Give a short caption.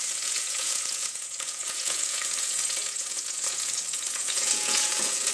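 Cashew nuts and raisins sizzling steadily in hot ghee in a stainless steel pot, stirred with a plastic spoon that scrapes and taps against the pot now and then.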